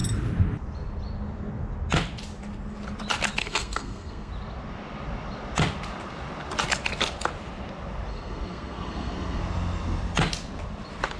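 Ares Striker 01 spring bolt-action airsoft rifle fired three times through a homemade silencer packed with kitchen sponge foam and black foam, each shot a sharp, muffled snap. After each shot comes a quick run of three or four smaller clicks as the bolt is worked to reload.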